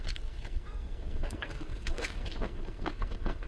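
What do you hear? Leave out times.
Close-miked chewing and biting of a person eating, with crunching, many small wet mouth clicks and the odd click of chopsticks against a metal bowl.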